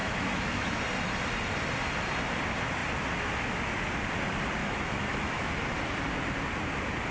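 A river in spate, swollen and near overflowing after days of rain: muddy floodwater churning through the channel and under a bridge with a steady, loud rushing noise.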